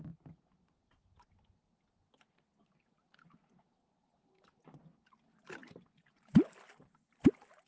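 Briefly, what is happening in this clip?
A wooden clonk (catfish call) struck into the river surface again and again, each stroke a short deep plop with a gurgle.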